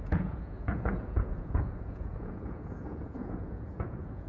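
Aerial fireworks going off: a quick run of deep booms in the first two seconds, then two more near the end, over a steady rumble.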